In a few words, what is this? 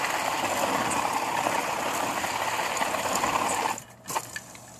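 electric motor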